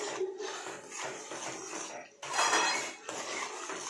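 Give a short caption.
Metal spoon scraping and clinking against a metal kadhai while stirring a thick, wet amaranth-flour sheera, over a steady sizzle from the hot mixture.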